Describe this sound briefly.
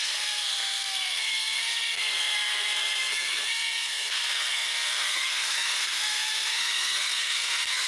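A car's engine and road noise, recorded inside the cabin by a dashcam and played back sixteen times fast, so it comes out as a high, wavering whine like a drill that drifts up and down in pitch.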